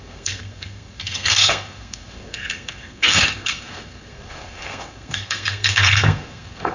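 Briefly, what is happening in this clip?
Sparse clicks and light metallic taps of small parts and a screwdriver being worked on the rear of a Bosch 120 A alternator during reassembly.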